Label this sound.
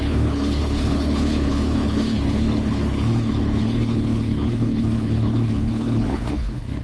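motorcycle engine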